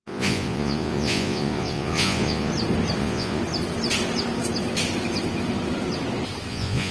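Birds chirping and calling repeatedly: sharp high calls about once a second and quicker short chirps, over a steady low rural background. Louder low thumps come near the end.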